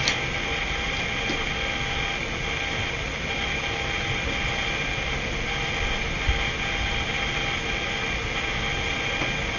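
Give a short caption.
Steady machine hum with several high, fixed whining tones.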